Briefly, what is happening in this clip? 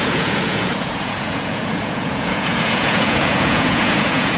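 Surf washing onto a sandy beach.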